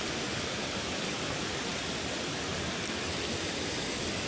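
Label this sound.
stream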